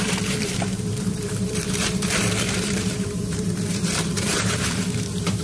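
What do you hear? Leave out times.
Sheets of printed greaseproof food paper crinkling and rustling as they are pulled apart, crumpled and pressed into foam takeaway boxes, with a steady low hum underneath.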